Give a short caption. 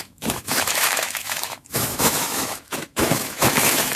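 Packaging crinkled and torn open by hand to unwrap a small gift, in irregular rustling stretches with sharp crackles.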